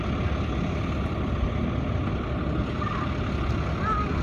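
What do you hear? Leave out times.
Steady outdoor rumble with no clear pitch.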